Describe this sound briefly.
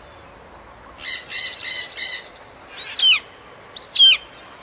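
Small birds calling and chirping.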